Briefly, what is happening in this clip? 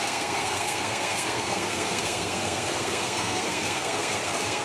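Maize thresher running under load, shelling maize cobs fed into its hopper.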